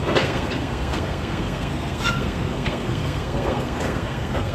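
Diesel engines of heavy construction machinery running steadily, a low rumble with a few faint knocks.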